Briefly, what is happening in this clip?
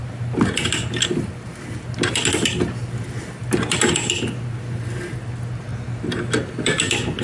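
Ratcheting pipe-threader die head being worked on a pipe held in a vise: its pawl clicks in four quick runs of ticks as the handle is swung back and forth. A steady low hum runs underneath.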